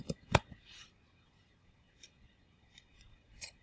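Computer keyboard keys typed a few times in the first second, quick sharp clicks, followed by a few fainter clicks later on.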